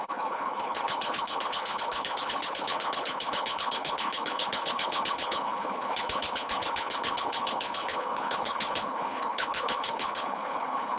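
Hand hammer beating red-hot leaf-spring steel on an anvil, sped up fourfold so the ringing blows come about six a second, in four runs with short pauses between. A steady hiss lies under it throughout.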